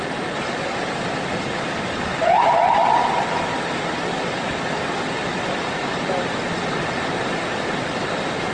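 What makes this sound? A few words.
police car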